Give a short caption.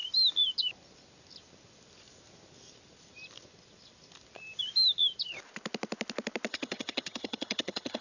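Birds chirping: short wavering high calls in three bouts.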